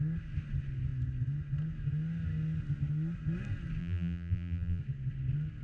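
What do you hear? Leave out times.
Snowmobile engine running under way, its pitch rising and falling again and again as the throttle is worked, over a steady rushing noise.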